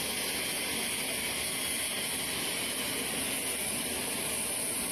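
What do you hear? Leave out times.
Jet aircraft turbine running steadily: a constant high-pitched whine over a rushing noise.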